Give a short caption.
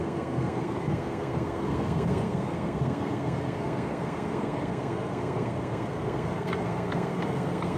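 Big-rig engine and road noise heard inside the truck's cab while cruising on the highway, a steady drone.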